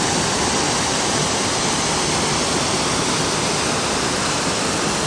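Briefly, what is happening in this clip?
Waterfall and river water rushing over rocks: a steady, even roar of water.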